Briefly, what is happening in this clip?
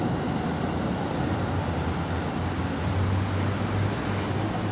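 Steady outdoor background rumble like distant traffic.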